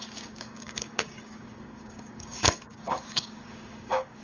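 Foil booster pack of trading cards being handled, crinkling and crackling in short bursts. The loudest crackle comes a little under three seconds in, with a few softer ones after it.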